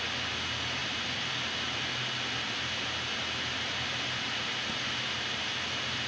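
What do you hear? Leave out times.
Steady, faint hiss of a voice recording's background noise with a low electrical hum underneath; nothing else happens.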